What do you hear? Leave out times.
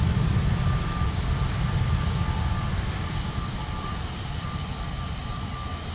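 Airbus A321neo's CFM LEAP-1A turbofans spooling up to takeoff thrust on the takeoff roll.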